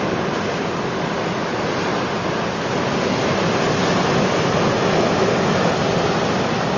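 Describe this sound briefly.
Heavy ocean surf washing over a rocky shore after a storm: a steady noise that swells and eases.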